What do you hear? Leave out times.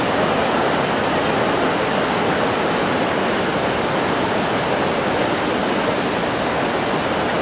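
The Roaring River's white-water cascade over the boulders of the Alluvial Fan waterfall: a loud, steady rush of falling water.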